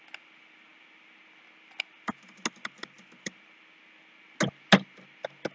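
Computer keyboard typing: an irregular run of key clicks starting about two seconds in, then a few more near the end, over a faint steady hum.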